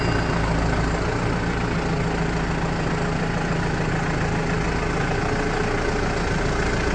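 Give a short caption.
Mercedes Sprinter van's diesel engine running as the van creeps up the driveway, growing steadily louder as it approaches.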